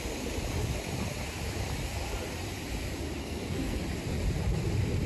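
Steady outdoor town ambience: an even hiss with a low, fluttering rumble of wind on the microphone, gusting a little stronger near the end.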